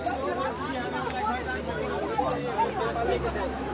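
Several men's voices talking over one another: group chatter, with a steady low hum underneath.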